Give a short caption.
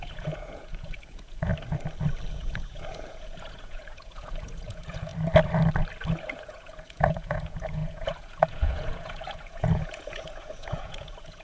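Water sloshing and gurgling around a submerged action camera.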